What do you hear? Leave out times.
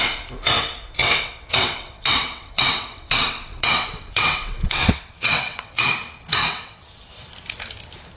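Hand hammer and chisel chopping old bricks and mortar out.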